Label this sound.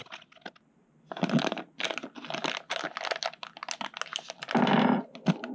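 plastic bag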